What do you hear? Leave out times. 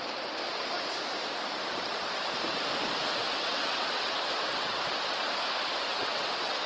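Shallow surf washing in over flat wet sand, a steady hiss of water.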